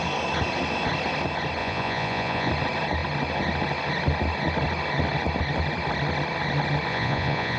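Mazak manual lathe running under cut, turning a large 17-4 PH stainless steel workpiece. Steady machine noise from the spindle and gearing, with a high steady tone from the tool cutting the steel. The sound cuts off suddenly near the end.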